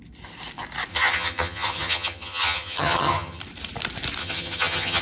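Plastic packaging crinkling and crackling as a small plastic bag is handled and opened by hand. It starts about half a second in, with a louder burst of crackling around the middle.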